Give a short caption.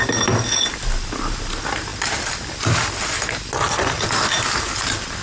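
Broken chunks of concrete floor rubble clinking and knocking as they are picked up, moved and dropped by hand, with a steel bar scraping and knocking among them.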